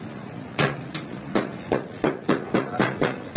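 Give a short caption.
Bread dough being slapped and patted flat by hand: a quick, irregular run of about a dozen sharp slaps.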